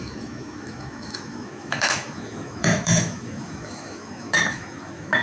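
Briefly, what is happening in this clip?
A metal spoon clinking against a glass mixing bowl as cake batter is spooned and poured out, about six short clinks spread unevenly.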